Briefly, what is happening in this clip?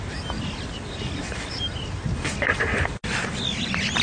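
Birds chirping faintly in short calls over a low outdoor rumble.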